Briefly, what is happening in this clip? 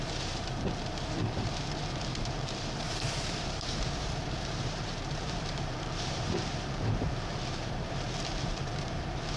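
Steady storm noise of wind-driven rain and sea spray in a Bora gale, with many scattered sharp ticks of drops striking close by.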